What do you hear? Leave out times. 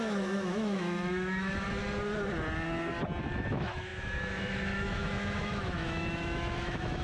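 50cc moped engines running under way, with wind noise.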